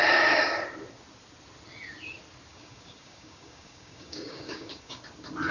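A man tasting beer from a glass: one short breathy sound about half a second in, then a few faint mouth clicks near the end as he savours the sip.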